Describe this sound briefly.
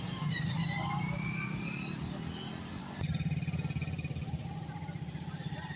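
Several small motorcycles running and riding past close by, their engines a steady low drone.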